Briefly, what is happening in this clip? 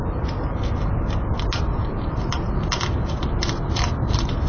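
European hedgehog crunching dry food pellets at a feeding tray.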